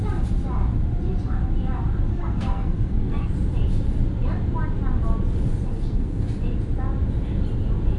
Taoyuan Airport MRT, Zhongli Dist. - In the MRT compartment
Station message broadcast, In the MRT compartment, Taoyuan Airport MRT, from Airport Hotel Station to Airport Terminal 2 Station